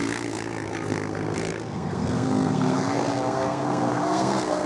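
Off-road motorcycle engines running hard during a beach sand race, several at once, with one engine's pitch rising as it accelerates near the end.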